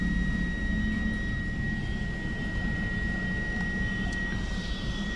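Steady low hum inside a car cabin, with a thin high-pitched whine over it that fades out about four seconds in.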